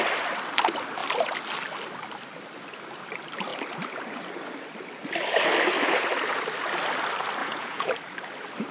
Lapping waves of the sea, Russia, The White Sea. - Lapping waves of the sea
Lapping waves of the sea.
Легкий плеск волн.